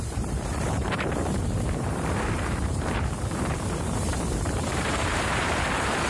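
Steady wind rushing over the microphone of a skier moving downhill, mixed with the hiss of skis sliding on snow. The rushing grows stronger in the second half.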